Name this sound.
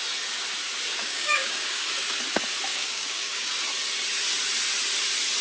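model train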